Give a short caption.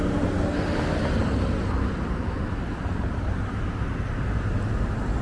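Street traffic: a steady low rumble of car engines.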